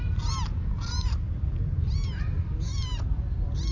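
Kitten meowing repeatedly: about five short, high-pitched meows, each rising then falling in pitch, over a steady low rumble.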